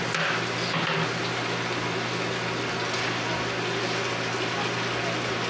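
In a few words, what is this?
knife chopping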